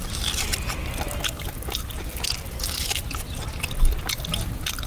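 A man biting and chewing cooked mutton brisket on the bone, tearing meat off the ribs, with many short wet clicks and smacks from the mouth.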